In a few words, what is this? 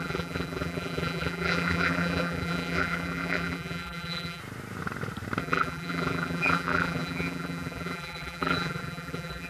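dirt bike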